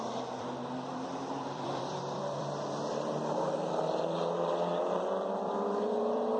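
Sports cars' engines running at speed on a race track, one engine note rising steadily as it accelerates for several seconds, then breaking off near the end.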